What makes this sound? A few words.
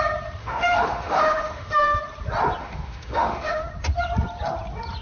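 dog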